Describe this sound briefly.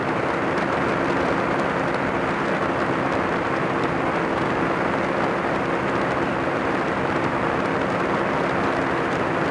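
Kolb ultralight aircraft's pusher engine running at a steady cruise drone, mixed with a strong rush of wind over the wing-mounted camera.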